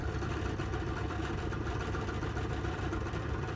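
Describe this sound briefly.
Benchtop drill press running steadily with a polishing pad in its chuck, a stainless steel flat bar held against the turning pad and buffed with polishing compound for a mirror finish.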